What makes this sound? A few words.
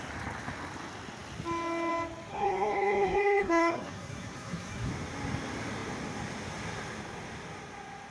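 train horn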